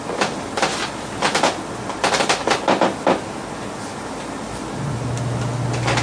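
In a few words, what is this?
graphics card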